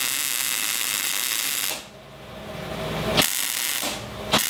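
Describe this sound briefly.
MIG welder arc crackling and hissing as a 1/4-inch steel plate plug is welded into a hole in an axle truss.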